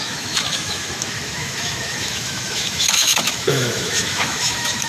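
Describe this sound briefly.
Scattered short, sharp clicks and rustles.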